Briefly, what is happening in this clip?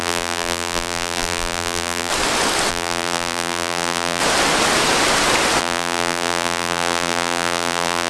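Heavy rain pouring steadily onto garden foliage and a waterlogged gravel yard.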